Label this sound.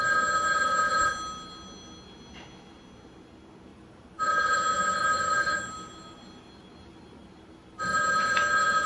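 telephone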